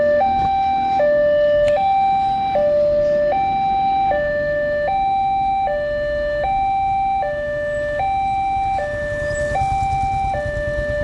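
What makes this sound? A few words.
level crossing alarm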